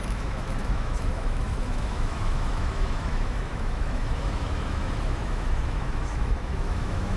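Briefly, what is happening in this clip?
City road traffic: cars driving through an intersection, a steady rumble of engines and tyres with no pauses.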